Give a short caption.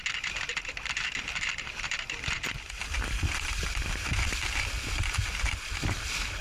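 Shallow water sloshing and splashing around a camera held at the waterline, with many small splashes.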